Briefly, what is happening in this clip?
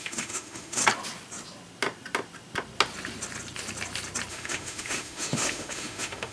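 Light, scattered clicks and taps of a laptop's plastic bottom access panel being pressed into place and its small screws driven in with a mini Phillips screwdriver.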